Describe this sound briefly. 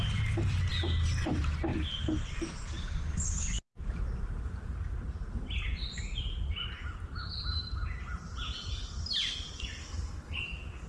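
Songbirds chirping and singing over the sounds of a kayak being paddled: soft trickling and splashing of water off the paddle.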